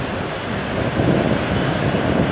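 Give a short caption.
Airbus A330 airliner's jet engines running at taxi power as it taxis close by: a steady rush of engine noise, with wind buffeting the microphone a few times.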